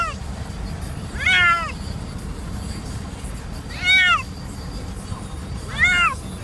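Domestic cat meowing from inside a plastic pet carrier: four drawn-out meows about two seconds apart, each rising then falling in pitch, over a steady low rumble.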